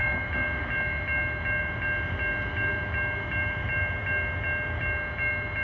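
Railroad grade-crossing warning bell ringing at about three strokes a second, over a steady low rumble, then falling silent about five and a half seconds in as the crossing signal shuts off.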